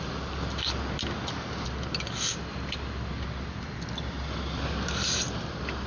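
Eating utensil clicking and scraping against a camp cooking pot several times, with a few short hissy slurps, over a steady low rumble.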